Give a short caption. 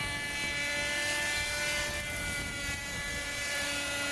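Hirobo Shuttle RC helicopter's small nitro glow engine and rotor running steadily as it flies low over the water. The engine note wavers slightly in pitch as the throttle shifts.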